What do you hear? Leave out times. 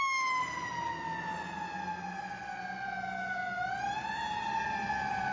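Fire truck siren wailing.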